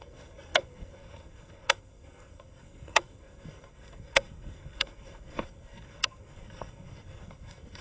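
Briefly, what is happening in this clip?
Footsteps at an even walking pace.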